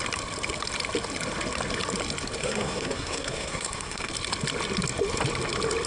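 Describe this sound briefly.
Underwater sound picked up by a camera on a coral reef.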